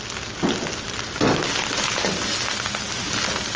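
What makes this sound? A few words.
stir-frying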